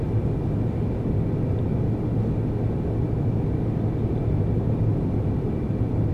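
Steady low rumble and hiss of background noise, with a faint hum, unchanging throughout and with no distinct events.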